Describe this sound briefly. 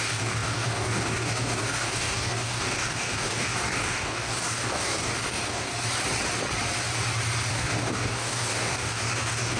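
Speedboat running fast: a steady low engine drone under the rush of spray and churning water from the hull, with wind buffeting the microphone.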